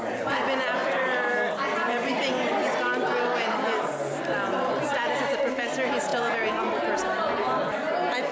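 Overlapping chatter of many people talking at once in a large room.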